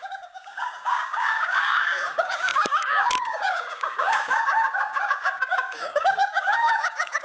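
People laughing hard, with many short high-pitched giggles and snickers, just as a firework's loud hiss cuts off. Two sharp clicks come about two and a half seconds in.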